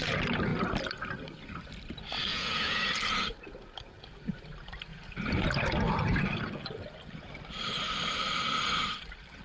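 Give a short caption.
Scuba diver breathing through a regulator underwater: a hissing inhale.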